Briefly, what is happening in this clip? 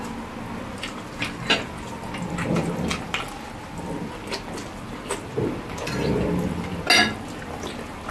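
A metal fork clinking and scraping now and then against a ceramic dinner plate while people eat, with soft chewing and mouth sounds between the clinks.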